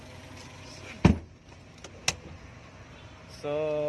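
Suzuki Carry's hinged cab seat over the engine bay being lowered: a heavy thump about a second in, then a single sharp latch click about a second later.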